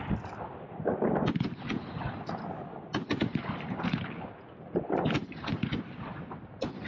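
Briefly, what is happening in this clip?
Professional aerial fireworks display: shells launching and bursting in quick, irregular succession, a continuous barrage of sharp bangs with echoing tails.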